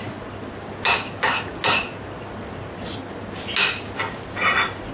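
Small metal spoon clinking against a plate: three quick taps about a second in, another tap near the four-second mark, then a short scrape.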